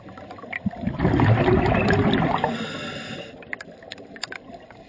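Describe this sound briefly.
Scuba diver breathing through a regulator underwater.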